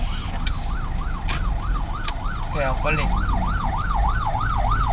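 Ambulance siren on a fast yelp, its pitch swinging rapidly up and down about three to four times a second and growing louder toward the end, over a low rumble of traffic.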